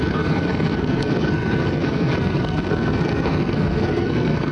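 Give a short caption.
Steady cabin noise of a Boeing 737 in flight on its descent to land, engines and rushing airflow heard from inside.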